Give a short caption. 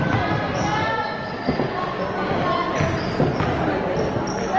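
A basketball bouncing on a hardwood gym floor with short knocks, along with brief high sneaker squeaks and voices calling out, all echoing in the gym.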